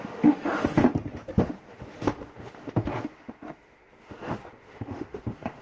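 Items knocking and clattering together as a box of odds and ends is rummaged through and emptied, in an irregular run of knocks, busiest in the first few seconds.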